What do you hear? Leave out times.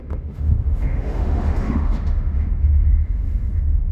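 Steady low rumble of a car's engine and tyres heard from inside the cabin while driving.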